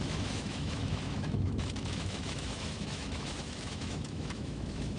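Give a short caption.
Heavy rain pelting a vehicle's roof and windshield as a dense, steady wash with many small individual hits, over a low rumble, heard from inside the cabin.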